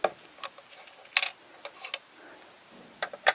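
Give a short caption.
Tiny plastic toy cookies and trays clicking and tapping as they are set into place on a miniature shop counter: irregular light clicks.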